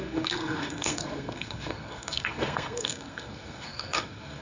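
A person biting and chewing close to the microphone: wet chewing broken by a handful of sharp crunches, the loudest about a second in, as something hard is bitten off.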